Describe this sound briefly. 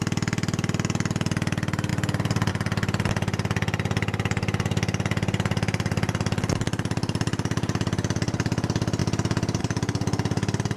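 A small outrigger boat's engine running steadily at cruising speed.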